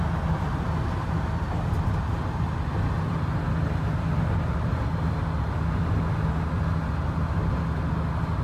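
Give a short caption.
1956 Ford F100's 272 Y-block V8 running steadily at highway cruising speed, with road and tyre noise, heard from inside the cab.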